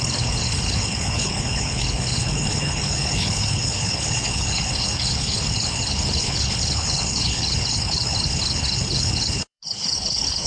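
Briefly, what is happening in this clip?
Night insect chorus.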